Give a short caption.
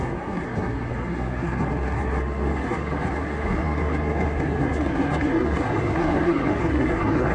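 Busy city street traffic of buses and matatu minibuses.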